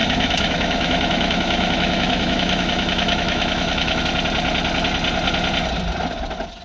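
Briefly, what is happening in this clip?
Massey Ferguson 1020 compact tractor's diesel engine idling steadily, heard from inside the cab.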